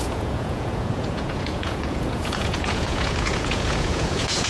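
Young red deer stepping through dry fallen leaves: faint scattered crackles and rustles that grow denser and louder near the end.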